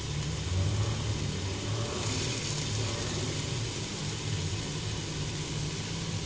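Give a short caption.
Onion, ginger-garlic and spice masala sizzling in oil in a stainless steel pan while a spatula stirs and scrapes it, over a steady low hum. The oil has separated from the mixture, the sign that the gravy base is fried through.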